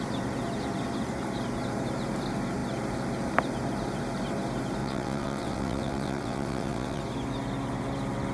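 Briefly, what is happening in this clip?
A large flock of young chicks peeping continuously, many small high chirps overlapping, over a steady low hum.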